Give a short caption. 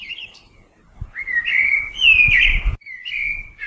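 Birdsong: a run of gliding, chirping whistled calls.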